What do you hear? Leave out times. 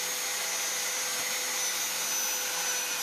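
Handheld electric die grinder with a rotary carving burr running at a steady high whine as it grinds into wood.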